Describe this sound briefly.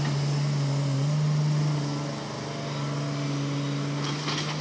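Hitachi Zaxis excavator's diesel engine running steadily, its note dipping and rising a few times.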